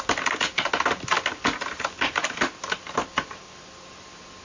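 Cat scratching a round corrugated-cardboard scratcher with its front claws: quick, uneven rasping strokes that stop about three and a half seconds in.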